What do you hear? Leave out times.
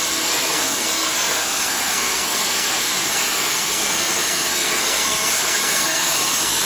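Handheld hair dryer running steadily while blow-drying hair, an even hiss of blown air.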